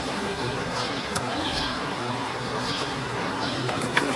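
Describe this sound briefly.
Steady city background hum heard through a window.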